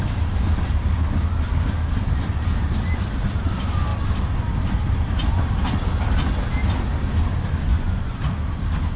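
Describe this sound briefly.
Freight train cars (covered hoppers and boxcars) rolling past on the rails, a steady low rumble.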